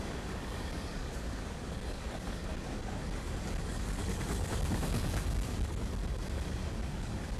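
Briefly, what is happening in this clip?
Covered hopper cars of a freight train rolling past close by: a loud, steady rumble of steel wheels on rail, with clicking from the wheels passing over the rail joints.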